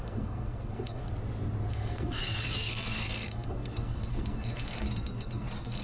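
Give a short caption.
Spinning reel cranking in line under the load of a hooked fish, its gears giving rapid clicking.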